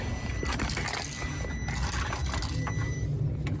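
Handling noise: scattered clicks and rustles of test leads and a probe being moved about on cardboard, over a steady low rumble, with a faint thin high tone that stops about three seconds in.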